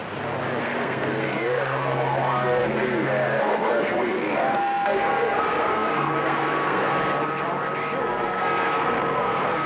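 CB radio receiving distant skip stations: garbled voices through static, with warbling heterodyne tones. About halfway in, steady whistles come in and stay on.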